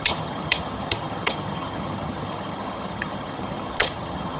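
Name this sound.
hammer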